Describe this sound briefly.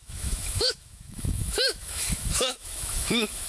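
A man's high-pitched vocal grunts imitating a women's tennis player.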